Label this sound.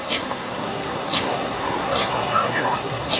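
bird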